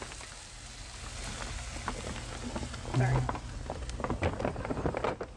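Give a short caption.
Chicken tenders and frozen shredded hash browns sizzling on a Blackstone flat-top griddle over medium-low heat, a steady hiss with scattered crackles.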